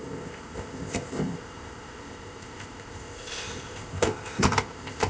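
Several sharp plastic knocks and clacks in the last couple of seconds as PEX pipe and tubing are yanked up against a plastic soap tank, over a steady low hum.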